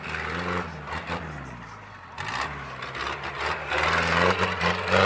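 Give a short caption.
Off-road jeep's engine revving hard under load as it claws up a steep dirt slope.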